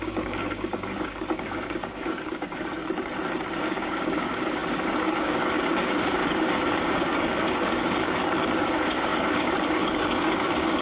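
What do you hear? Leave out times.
Home-built model V8 engine driven by electromagnetic coils running, its coil-pulled pistons, rods and contact rollers making a fast, even mechanical running sound.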